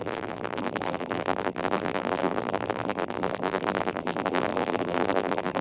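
Steady rush of wind over the microphone of a camera on a Honda ST1300 motorcycle at road speed, swelling slightly in the second half.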